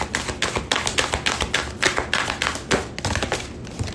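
Deck of tarot cards being shuffled by hand: a quick, irregular run of card slaps and clicks, several a second, thinning out near the end.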